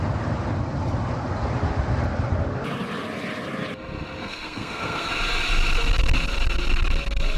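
Homemade sparkler-and-match jet on a toy truck burning with a loud, steady rushing hiss as it runs through shallow water. The sound jumps louder and brighter about three and a half seconds in.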